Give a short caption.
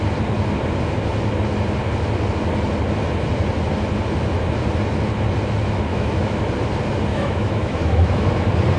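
Cummins ISL9 inline-six diesel and road noise of a NABI 40-SFW transit bus heard from inside the cabin.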